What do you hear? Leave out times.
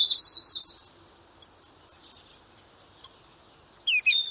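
Songbirds singing and calling: scattered high chirps, a few rising whistles and a fast trill, coming in bursts with short pauses between.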